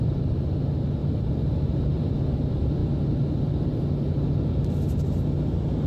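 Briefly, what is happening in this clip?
Steady road and engine noise heard inside a car's cabin while cruising on a highway, a continuous low rumble.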